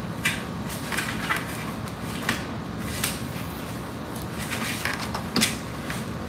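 Cats scuffling and pawing among cardboard boxes on a tiled floor: scattered light taps and scrapes against the cardboard, one sharper knock about five seconds in, over a steady low room hum.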